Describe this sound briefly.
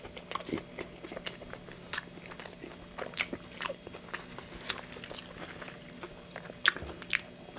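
Close-miked chewing of a bite of a breaded fried chicken sandwich: wet mouth clicks and small crunches at irregular intervals, over a faint steady hum.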